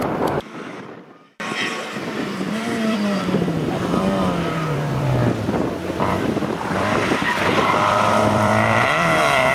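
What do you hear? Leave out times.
Citroën Saxo rally car on a stage: the engine note falls in steps as it slows for a bend.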